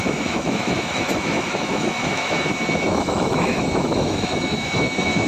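Air conditioner running: compressor and condenser fan giving a steady whir, with a faint high-pitched whine held over it.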